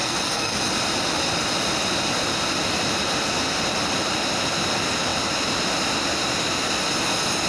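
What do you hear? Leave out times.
Steady forest ambience: an even, high-pitched drone of several pitches.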